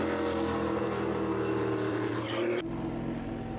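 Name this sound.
engine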